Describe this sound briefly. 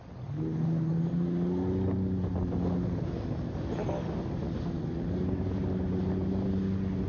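Jet ski engine running at a steady throttle.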